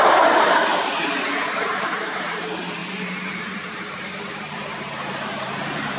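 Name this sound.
truck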